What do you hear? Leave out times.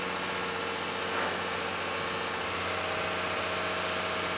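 Diesel engine of a New Holland MH 6.6 wheeled excavator running steadily, with a higher whine over the engine hum.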